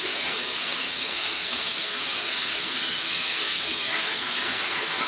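Plasma cutter torch on an ArcDroid CNC robot cutting through metal plate, a steady high hiss of the arc and air jet.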